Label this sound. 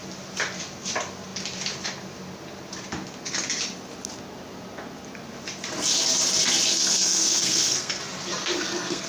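water tap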